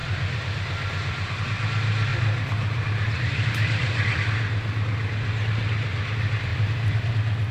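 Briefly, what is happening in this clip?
Diesel freight locomotives running as they pull a train of tank cars toward the listener, with black exhaust smoke showing the engines working. Their engines give a deep, steady drone with a fast throb.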